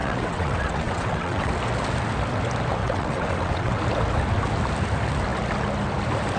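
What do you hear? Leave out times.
Shallow river riffle rushing over rocks, a steady even rush of moving water.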